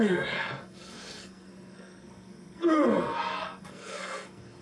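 A man grunting with exertion as he works hand weights: two strained grunts that slide down in pitch, near the start and about three seconds in, each followed by a quick breath.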